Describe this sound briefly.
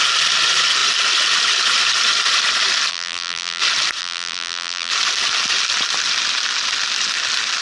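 Stormwater gushing and splashing through a street storm drain grate, a steady rushing hiss of water.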